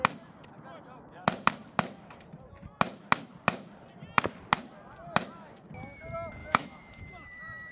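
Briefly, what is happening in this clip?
Live small-arms gunfire: scattered single rifle shots with repeated bursts of rapid automatic fire.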